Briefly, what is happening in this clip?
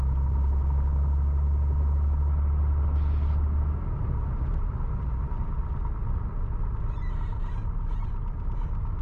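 Piper Cherokee Six's single piston engine running at low power while taxiing.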